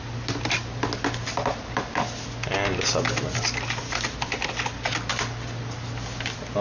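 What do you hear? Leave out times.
Computer keyboard typing in quick bursts of keystrokes, over a steady low electrical hum.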